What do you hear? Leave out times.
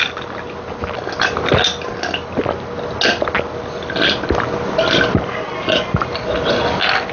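Close-up chewing and wet mouth sounds of eating a lettuce-wrapped bite, dense clicks and smacks.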